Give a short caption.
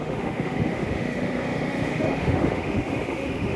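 Concrete pump truck's engine running steadily, with wind buffeting the microphone.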